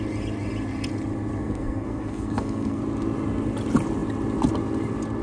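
Fishing kayak under way while trolling on calm sea, with a steady low hum and water against the hull. A few light knocks and ticks come through, loudest about three and a half seconds in.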